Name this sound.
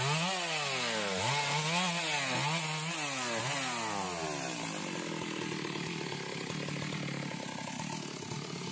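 chainsaw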